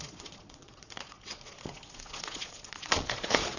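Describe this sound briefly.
Clear plastic wrapping crinkling in irregular bursts as a rolled diamond painting canvas is handled and unwrapped.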